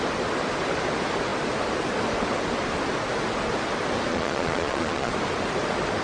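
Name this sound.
ambient noise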